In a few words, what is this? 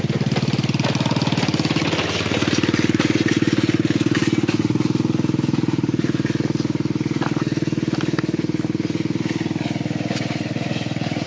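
motorcycle engine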